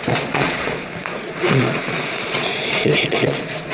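A few quick taps and knocks in the first half-second, then two brief vocal sounds from a child, one about two seconds in and one about three seconds in.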